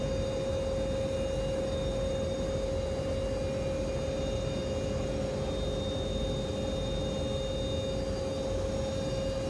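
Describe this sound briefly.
Olive oil mill processing machinery running continuously, a steady loud drone with a constant whine on top.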